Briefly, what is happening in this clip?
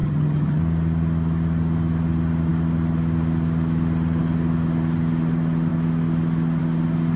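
Saab 340 cabin noise in flight: the turboprop engines and propellers give a loud, steady drone with a strong low hum.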